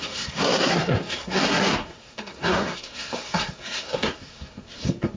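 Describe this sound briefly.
Irregular scraping and rubbing on wood, with a few short knocks, as kitchen cabinet parts are handled and fitted.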